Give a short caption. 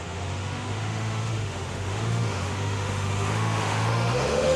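Truck engine running and being revved, its pitch climbing and falling several times.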